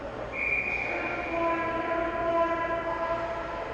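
A high, steady whistle blast starts about half a second in. A horn sounding one low, steady note follows, held for about two seconds and overlapping the end of the whistle.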